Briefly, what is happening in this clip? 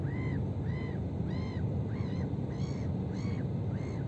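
Gulls calling.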